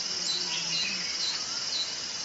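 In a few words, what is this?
insect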